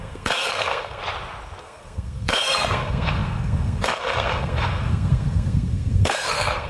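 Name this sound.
pistol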